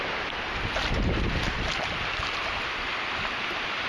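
Wind buffeting the microphone over shallow water, in gusts that come hardest about a half to one and a half seconds in.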